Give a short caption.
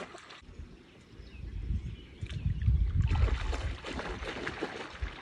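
Lake water lapping and splashing against a dock.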